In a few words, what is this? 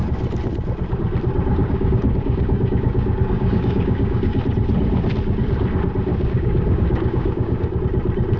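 boat engine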